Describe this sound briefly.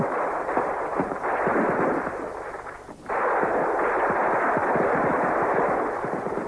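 Battle gunfire: many rapid rifle and machine-gun shots overlapping into a continuous crackle, muffled on an old film soundtrack.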